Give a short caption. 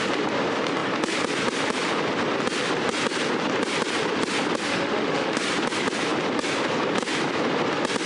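Professional fireworks display going off in a dense, unbroken barrage: rapid overlapping bangs and crackles with no pause between them, setting in suddenly.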